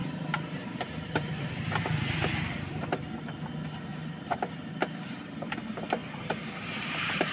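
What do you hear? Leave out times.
Metal spoon clicking and scraping against a plastic basin as raw potato finger chips are stirred in thick batter.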